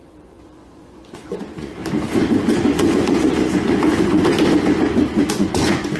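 Cat exercise wheel spinning as a cat runs in it: a fast rattling rush that builds up over about a second, stays loud for about four seconds, then fades away as the wheel slows.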